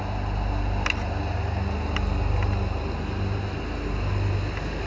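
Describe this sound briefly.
Steady low rumbling background noise outdoors.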